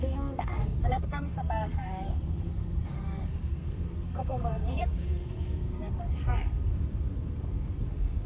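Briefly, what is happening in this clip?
Road noise and engine rumble inside a moving car's cabin, a steady low rumble throughout. A voice is heard briefly a few times.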